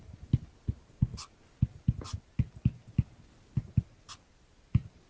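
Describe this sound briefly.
Stylus tapping and knocking on a tablet screen during handwriting.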